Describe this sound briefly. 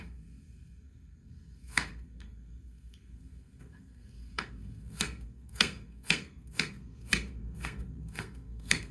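Kitchen knife chopping potato and radish into thin shreds on a cutting board.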